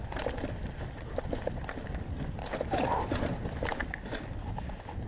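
Mountain bike clattering over a rough, stony dirt track on a fast downhill, with a steady low rumble of wind on the microphone under irregular clicks and knocks from the bike and tyres hitting stones.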